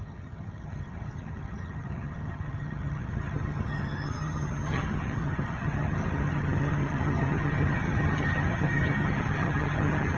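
A bus engine's low rumble, growing steadily louder throughout.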